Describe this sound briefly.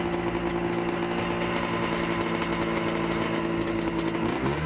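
Two-stroke single-cylinder engine of a vintage Ski-Doo Olympique 277 free-air snowmobile, with other race sleds running alongside.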